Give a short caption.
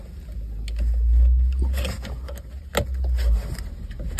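Hands working wiring in a car dashboard's radio opening: scattered clicks and knocks of plastic harness plugs and cables being handled, over an uneven low rumble.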